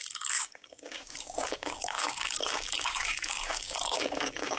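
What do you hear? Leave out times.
Close-up chewing of a crisp, sauce-coated fried twigim.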